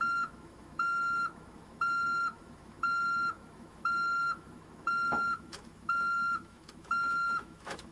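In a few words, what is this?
reversing beeper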